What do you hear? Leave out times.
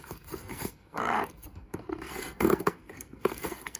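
Cardboard shipping box being torn open by hand: a run of uneven ripping and crinkling sounds with scattered sharp knocks and scrapes.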